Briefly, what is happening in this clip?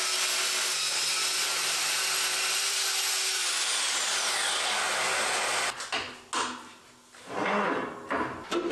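Heavy walnut slabs knocking and sliding on a trestle table.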